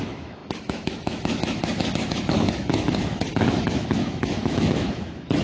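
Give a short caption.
Fireworks and firecrackers going off in a dense, rapid barrage of cracks and pops.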